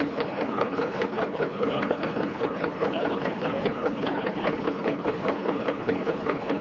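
Liebherr R930 demolition excavator's engine running steadily, with a dense, irregular clatter of knocks and crunches from the shear and falling debris.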